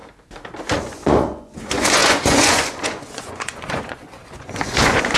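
Brown kraft packing paper crinkling and rustling as it is pulled off a steel amplifier chassis, with a single thump about half a second in.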